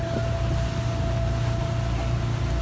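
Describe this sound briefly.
A ferry's engine drones steadily underway, with a constant mid-pitched whine over the low hum.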